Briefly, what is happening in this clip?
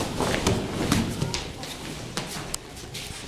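Children sliding down a padded foam gym wedge and landing on the mats with dull thuds, among children's excited voices and shouts.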